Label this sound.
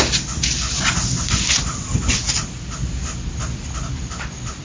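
handling noise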